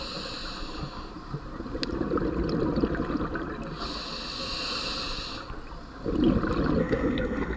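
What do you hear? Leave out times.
Scuba regulator breathing: a short hiss on each inhale.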